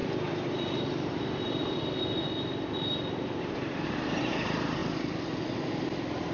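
Steady city street traffic, with vehicle engines running close by. A faint high tone comes and goes about a half to two and a half seconds in.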